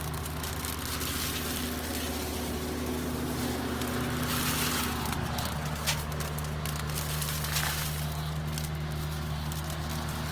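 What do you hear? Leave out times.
Compact excavator's diesel engine running steadily under load while its hydraulic flail mower spins, with crackling bursts as the flails shred grass and brush.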